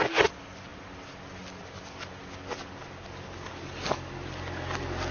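A long wooden pole knocking against coconuts roasting in a smouldering husk fire: a cluster of sharp knocks at the start, then a few lighter clicks. A low motor hum grows louder through the second half.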